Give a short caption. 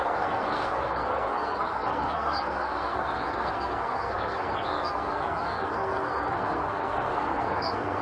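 Airbus A320-214 jet engines (CFM56-5B turbofans) as the airliner comes in to land.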